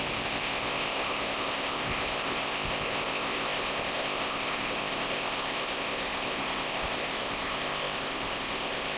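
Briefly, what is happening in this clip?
Tall, narrow waterfall pouring down a rock face: a steady, even rush of falling water, strongest in its hissing upper range.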